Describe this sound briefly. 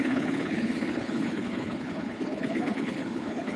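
Busy street noise with a small engine running steadily, a fast even pulsing drone.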